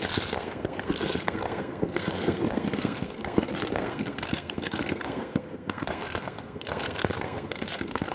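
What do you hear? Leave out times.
Fireworks going off all over the surrounding area.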